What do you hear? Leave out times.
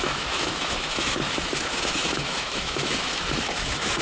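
Bicycle tyres rolling over a thin layer of snow on dry fallen leaves: a continuous crackle of crunches and small clicks, with the bike's rattles and a low steady rumble underneath.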